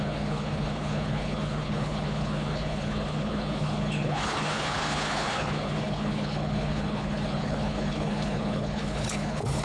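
Over-the-range microwave oven running with a steady hum. There is a brief hiss about four and a half seconds in and a few sharp clicks near the end.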